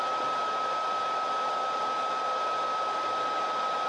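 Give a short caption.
Hair dryer running steadily, a loud constant buzzing with a steady high whine over the rush of air.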